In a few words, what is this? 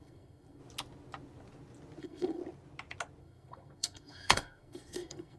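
computer keyboard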